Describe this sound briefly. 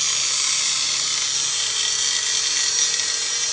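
Electric grinder running with a knife blade held against the wheel: a continuous hissing grind over the motor's steady hum.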